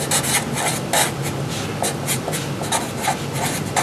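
Felt-tip marker writing words by hand on a white surface, a run of short strokes.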